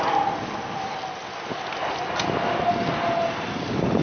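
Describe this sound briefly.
Wind buffeting the microphone of a camera on a moving bicycle, over the rolling of tyres on an asphalt path.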